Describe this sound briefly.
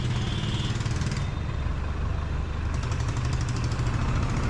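Mixed road traffic crossing a level crossing: motorcycle, bus and truck engines running in a steady hum, with people's voices and several short high-pitched beeps.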